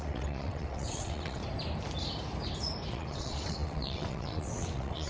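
Several birds chirping in the street trees, many short high calls in quick succession, over a steady low outdoor rumble.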